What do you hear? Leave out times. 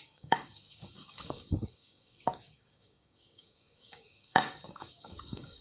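Wooden rolling pin rolling out a ball of dough on a wooden board, with scattered knocks and clatter as the pin meets the board.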